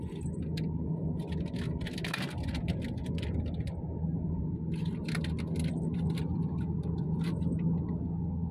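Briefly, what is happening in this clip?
Steady low drone of a car's engine and road noise, heard from inside the cabin of the moving car.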